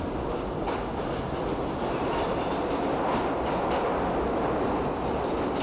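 R68A subway train running past along the platform, its steel wheels clattering over the rail joints with a few sharp clicks. It grows louder from about one and a half seconds in as the cars come alongside.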